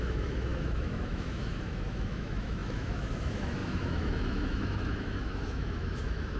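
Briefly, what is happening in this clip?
City street traffic noise: a steady hum of passing vehicles, with one vehicle going by close.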